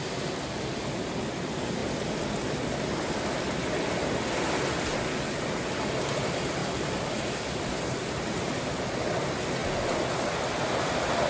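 Rain and gusting wind at night: a steady rushing hiss that swells a little about four and a half seconds in and again near the end.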